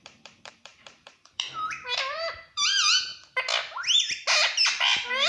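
Male rose-ringed parakeet tapping its beak on a mirror at its reflection, about six quick taps a second. From about one and a half seconds in it gives a run of loud calls that slide up and down in pitch, the loudest part.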